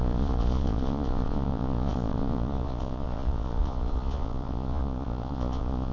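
Mercedes-Benz Citaro G C2 articulated city bus's diesel engine idling steadily at the rear while the bus stands at a stop, a loud, low rumble with a steady hum over it.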